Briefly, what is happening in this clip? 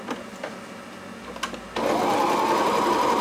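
White electric sewing machine stitching a seam in three runs.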